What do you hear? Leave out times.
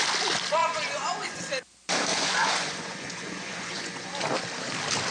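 Water splashing in a swimming pool as a boy dives in, with children's voices calling out over it. A faint low hum comes first.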